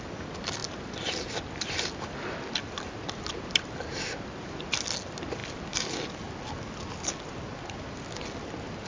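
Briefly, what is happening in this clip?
Close-up mouth sounds of eating: crisp crunching of fresh lettuce leaves and chewing of noodles.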